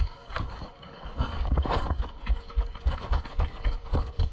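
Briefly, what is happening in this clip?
Rapid, irregular thumps and rattles of running footfalls and jostling gear close to a body-worn camera, as an airsoft player sprints to cover.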